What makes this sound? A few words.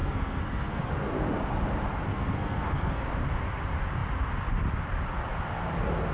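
traffic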